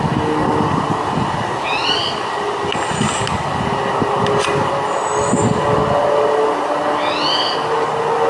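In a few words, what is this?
bird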